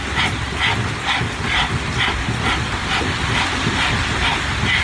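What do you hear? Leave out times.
Several people panting rapidly through open mouths with tongues out in a Kundalini breathing exercise. The short, sharp breaths keep an even, fast rhythm.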